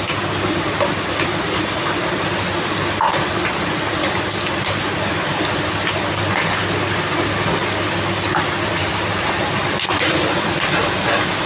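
Hot oil sizzling steadily around chana dal dough rings as they deep-fry in a pan, with scattered small pops and crackles and a louder cluster of crackles near the end.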